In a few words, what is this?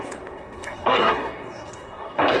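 pile driver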